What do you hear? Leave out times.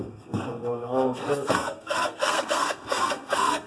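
Cordless drill boring a hole through a fiberglass hood.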